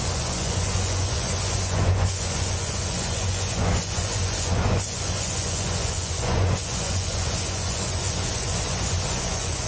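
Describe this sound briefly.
Steady compressed-air hiss of a DeVilbiss gravity-feed spray gun with a 1.4 mm tip, laying zinc chromate primer, over the steady low hum of the paint booth's ventilation.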